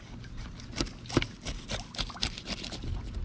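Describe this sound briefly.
Fillet knife cutting into a tripletail behind the head, crunching and scraping through its tough scales and skin in a run of sharp clicks.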